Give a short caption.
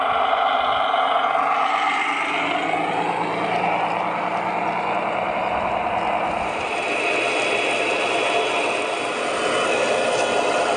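Large radio-controlled model fire trucks driving, their drive making a steady engine-like running sound with several pitches.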